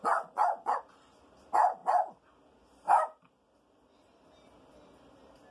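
Small Maltese dog barking in sharp bursts: three quick barks, then two, then a single bark about three seconds in.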